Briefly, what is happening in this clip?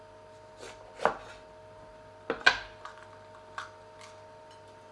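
Chinese cleaver chopping an onion on a plastic chopping board: sharp, separate knocks of the blade striking the board at irregular intervals, in short runs with pauses between. A faint steady hum sits underneath.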